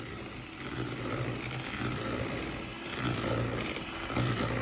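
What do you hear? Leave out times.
Electric hand mixer running, its beaters churning margarine and sugar in a plastic bowl to cream them until fluffy.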